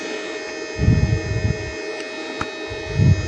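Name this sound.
hum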